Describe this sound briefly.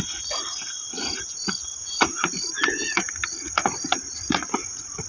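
Steady high-pitched insect chorus.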